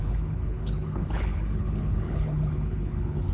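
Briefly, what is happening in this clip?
A motor running steadily with a low hum, with a few scattered knocks and clinks.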